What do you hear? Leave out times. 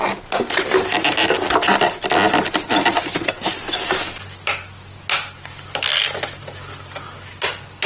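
Hand socket ratchet clicking in runs, with sharp clinks of metal tools and parts in between: bolts being undone to pull the intake manifold off a Subaru WRX engine.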